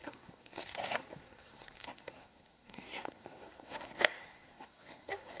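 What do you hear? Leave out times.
Close-up eating of a lettuce salad.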